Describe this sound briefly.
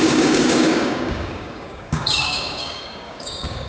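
Indoor volleyball rally in a reverberant sports hall: sharp ball hits, players' shoes squeaking on the court floor and players' shouts.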